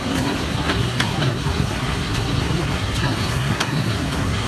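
Street traffic with a steady engine rumble, and a few light clicks over it.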